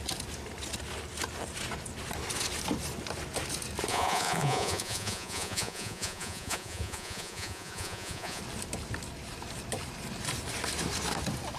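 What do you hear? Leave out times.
Gloved hands working in a car's engine bay, unplugging the plastic wiring connector from the ABS module.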